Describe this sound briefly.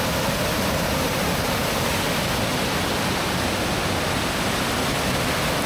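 Waterfall rushing steadily: an even, unbroken hiss of falling water.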